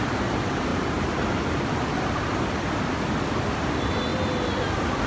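Steady, even rushing of water pumped in a thin sheet up the padded slope of an indoor surf-simulator wave ride, with faint children's voices about three and a half seconds in.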